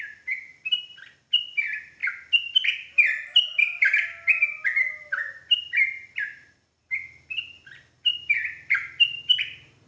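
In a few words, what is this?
bulbul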